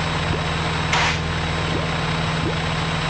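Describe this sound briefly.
Piper PA-28 light aircraft's piston engine and propeller droning steadily in flight, heard inside the cockpit.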